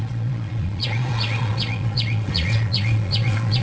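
A bird calling a quick series of about nine repeated, falling, high notes, roughly two or three a second, starting about a second in, over a steady low hum.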